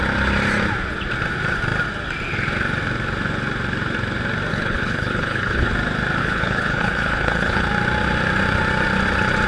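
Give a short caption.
Go-kart engine running flat out, heard on board the kart, its pitch rising and falling as the kart accelerates and slows through the corners. A few sharp knocks come through.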